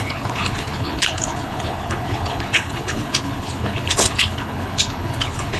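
Close-miked eating sounds: a person chewing, with scattered sharp clicks and smacks, over a low steady hum.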